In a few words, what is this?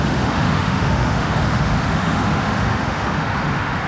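engine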